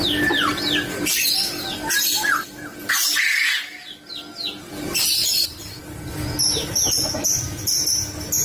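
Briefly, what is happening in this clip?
Caged male quail calling.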